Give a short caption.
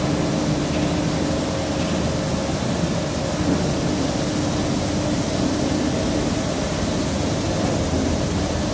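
Automatic carpet washing machine running: its motors hum and water sprays while the rotating brush discs scrub a rug. The sound is a steady whirring noise.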